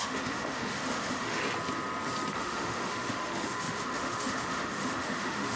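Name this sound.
kitchen machine motor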